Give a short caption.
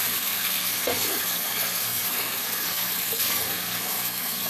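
Minced meat (keema) sizzling steadily as it fries in a pot, stirred with a wooden spatula that knocks lightly against the pot a few times.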